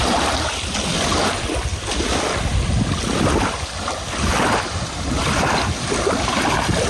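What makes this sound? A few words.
waves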